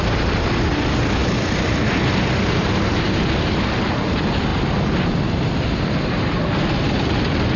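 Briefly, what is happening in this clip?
Motor vehicle engines running, a loud steady drone.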